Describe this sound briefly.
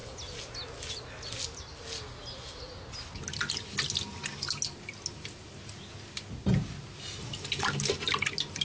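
Hands moving tomatoes about in a bowl of water.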